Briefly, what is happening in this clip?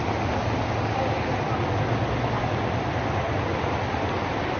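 Steady rushing noise of a swollen, muddy river in flood.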